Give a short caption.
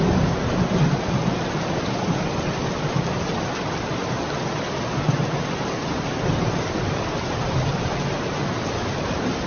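Steady heavy rain falling on a wet surface.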